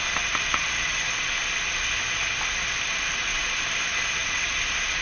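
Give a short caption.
Buffalo wing sauce simmering in a pan on the stove, giving a steady sizzling hiss.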